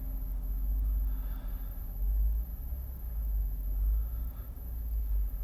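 Low rumble of wind buffeting the microphone, rising and falling in strength.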